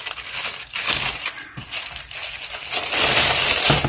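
Thin plastic wrap crinkling and rustling as it is pulled off a planner. It gets louder about three seconds in and ends with a short thump.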